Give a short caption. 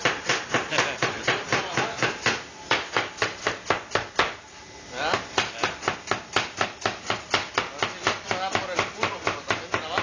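Kitchen knife chopping quickly on a cutting board.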